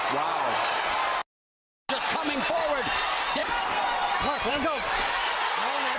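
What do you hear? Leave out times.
Loud arena crowd noise during a boxing bout, a dense roar of many voices with shouts rising and falling.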